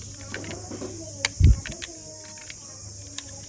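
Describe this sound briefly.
Small clicks and rattles of a die-cast metal toy car being handled.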